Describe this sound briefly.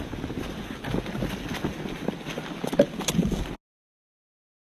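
Wind rumbling on the microphone, with irregular thumps and rustles over it.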